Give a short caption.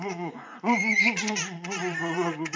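Baby laughing hard while being tickled and nuzzled.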